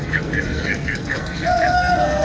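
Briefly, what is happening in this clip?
Domestic geese honking and ducks quacking in a mixed backyard flock.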